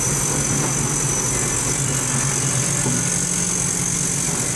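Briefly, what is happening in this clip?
SANY crawler excavator's diesel engine running under load as the machine digs and moves in mud: a steady drone, with a high hiss coming and going several times.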